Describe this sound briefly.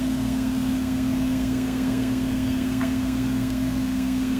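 A steady low hum at one unchanging pitch, with a fainter higher tone above it over a soft hiss.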